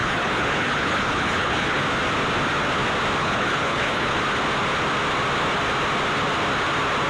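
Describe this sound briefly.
Calmato ultralight aircraft in cruise flight, heard from inside the cabin: loud, steady engine and airflow noise with a faint, constant engine tone underneath.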